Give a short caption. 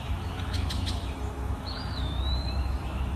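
Wild birds calling.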